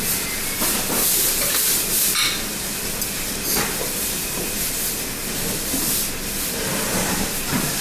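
Ramen noodles being slurped in a few short noisy bursts about one and a half to two and a half seconds in, over the steady background din of a ramen shop.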